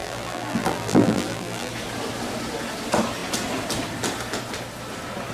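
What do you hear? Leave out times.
Room ambience of a food stall: a steady low hum with scattered short clicks and knocks.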